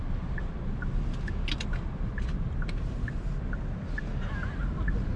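Cabin noise of a Genesis GV70 on the move: a steady low road and engine rumble, with a light regular tick about twice a second and a couple of brief clicks about one and a half seconds in.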